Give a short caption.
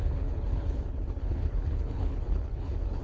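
Fishing boat's engine running steadily, a low drone.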